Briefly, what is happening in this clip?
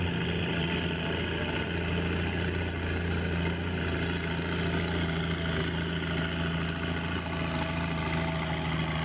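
Antique Oliver tractor's engine working hard under steady load as it pulls a weight-transfer sled, holding a nearly constant pitch.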